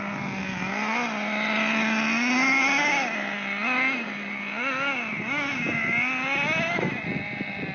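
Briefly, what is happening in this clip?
Small nitro engine of a Team Associated MGT 3.0 radio-controlled monster truck, revving up and dropping back again and again as the truck is driven.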